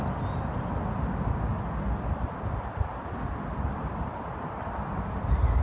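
Hooves of a heavy black cob walking on grass, against a steady background rush, with a few faint bird chirps.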